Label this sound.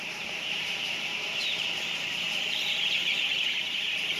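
chickens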